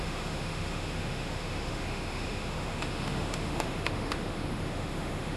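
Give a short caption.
Steady whine and rumble of a parked jet aircraft's turbine, with faint high steady tones over the noise.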